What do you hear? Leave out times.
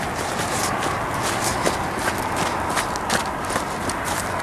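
Footsteps walking through grass and dry brush: a steady rustle with many irregular short steps and snaps.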